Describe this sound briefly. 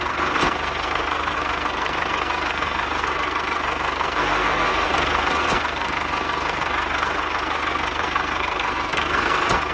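Steady engine running with a knocking chug, like a tractor engine idling.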